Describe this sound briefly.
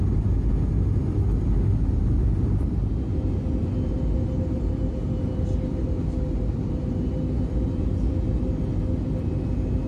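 Cabin noise aboard an Airbus A320neo airliner in flight.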